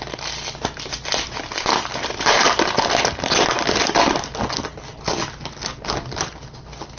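Foil trading-card pack (2019 XR football) crinkling and tearing as it is ripped open by hand, the crackle loudest midway, then lighter rustling near the end.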